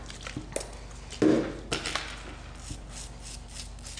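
Light handling sounds of manicure tools and bottles on a tabletop: a few small clicks, with one sharp, louder clack about one and a half seconds in.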